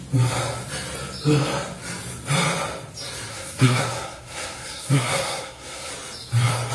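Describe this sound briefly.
A man's hard, rhythmic breathing under effort.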